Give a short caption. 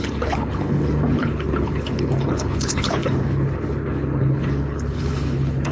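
Boat motor idling steadily, a low hum.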